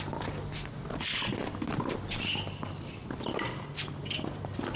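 Tennis rally on a hard court: a series of sharp pops from racket strikes and ball bounces, with scuffing of shoes on the court.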